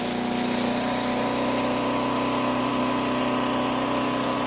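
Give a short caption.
Harbor Freight chipper shredder's gas engine running steadily at full speed.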